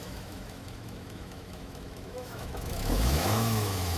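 Toyota Camry's four-cylinder engine idling, then revved once about three seconds in, the pitch rising and settling back. The cylinder-three misfire is cured, by the mechanic's account, after a damaged resistor in the ECM's ignition-coil circuit was replaced.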